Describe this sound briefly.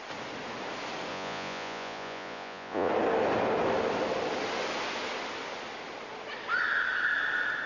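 Water splashing and churning as people jump and thrash in an indoor swimming pool.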